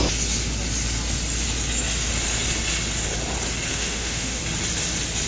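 Steady airport apron noise: a hiss over a low hum. Just after the start the mid-range rumble drops away and the hiss grows brighter.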